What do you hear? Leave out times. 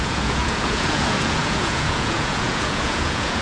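Steady wash of small waves on a sandy beach.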